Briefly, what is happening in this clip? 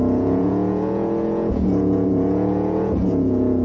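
Supercharged 5.4 L V8 of a Ford SVT F-150 Lightning pickup revving hard during a burnout, spinning the rear tyres.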